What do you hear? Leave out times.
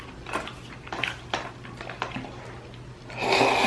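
A person slurping instant noodles from a paper cup.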